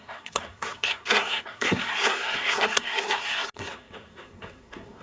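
Pot of broth at a rolling boil as seasonings go in: a loud, even bubbling hiss for about two and a half seconds that cuts off abruptly, then only faint light clicks.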